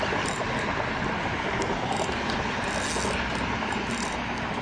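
Steady wind rush on the microphone, with faint, brief scraping and clicking from a spinning reel being cranked as a fish is reeled in.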